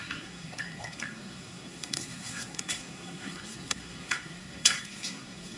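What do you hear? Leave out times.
A toddler sipping and slurping from a small bowl.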